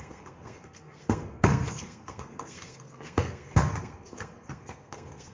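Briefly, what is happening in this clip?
A football being struck with the foot against a wall and controlled on the rebound, again and again.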